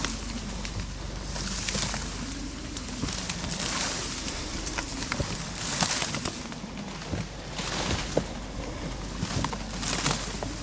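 Dry reed stalks swishing and scraping against an inflatable kayak as it is pulled through a dense reed bed by hand. The rustle surges about every two seconds, with small clicks and snaps from the stalks.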